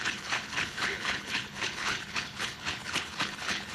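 Ice cubes and salt rattling inside a plastic zipper bag shaken hard by hand, in a fast, even rhythm of nearly four shakes a second. This is ice cream being made in a bag: the salted ice is shaken around a sealed inner bag of cream mix to freeze it.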